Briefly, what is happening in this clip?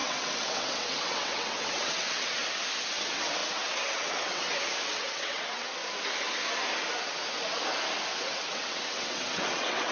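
Door packaging machine line and factory machinery running with a loud, steady hiss.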